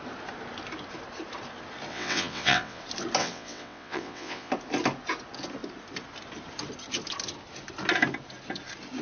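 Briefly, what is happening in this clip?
Irregular clicks, taps and light rattles of hands fitting a blower motor and handling metal and plastic parts in a vehicle's engine bay.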